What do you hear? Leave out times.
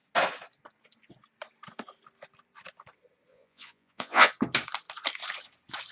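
A trading-card mini box and its wrapping being torn open by hand: irregular tearing, crinkling and rustling of cardboard and wrapper, with clicks as the cards are handled. The rustling comes in busy stretches with short gaps between them.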